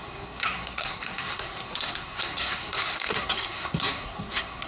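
Light, irregular metallic clicks of washers and nylock nuts being handled and started by hand onto the bolts of a boat steering-helm mount.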